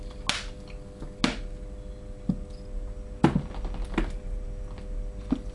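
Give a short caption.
A person gulping water from a plastic bottle.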